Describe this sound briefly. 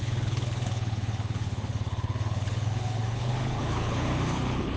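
Side-by-side UTV engine running steadily at low trail speed.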